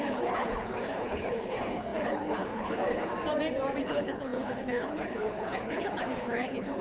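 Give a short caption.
Many people talking at once in a large hall: a steady hubbub of overlapping voices with no single voice standing out.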